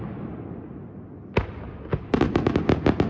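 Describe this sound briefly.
Aerial firework shells bursting in a display.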